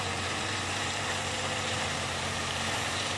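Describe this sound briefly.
John Deere 6190R tractor's six-cylinder diesel running steadily under load, powering a rear FAE hammer forestry mulcher shredding brush.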